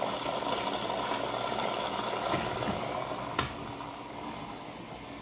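Philco PLS 12B washer-dryer filling with water: water running in through the detergent dispenser drawer with a steady rushing, and one sharp click about three and a half seconds in.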